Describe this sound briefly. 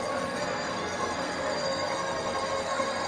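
LeBlond Makino Regal 15" engine lathe running with its spindle turning at no load: a steady mechanical whine from the headstock and drive that holds two pitches, one above the other.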